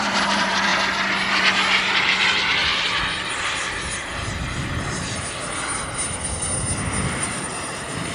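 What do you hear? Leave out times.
Turbine engines of radio-controlled model jets flying by: a steady jet whine whose pitch slides down as a plane passes.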